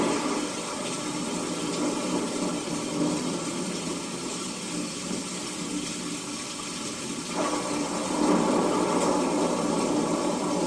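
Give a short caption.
Recorded thunderstorm played from a CD.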